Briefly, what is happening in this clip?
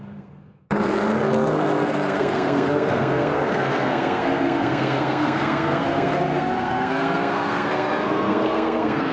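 Jaguar E-type race cars' straight-six engines running hard past the track, their pitch rising as they accelerate and dropping at gear changes and as they pass.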